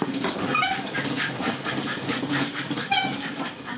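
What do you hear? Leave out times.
Firepaw dog treadmill clattering in a fast, even rhythm under a running dog. The dog gives a few short high whines.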